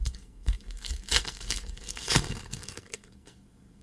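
Foil trading-card pack wrapper being torn open and crinkled by hand, with two louder rustling tears about one and two seconds in, among lighter crackles.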